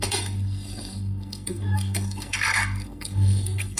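A metal fork clinking against a dish while ramen noodles are eaten, a few scattered clinks, over a steady low hum.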